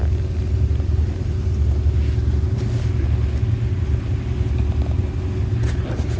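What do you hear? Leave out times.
Boat engine running steadily, a low rumble throughout.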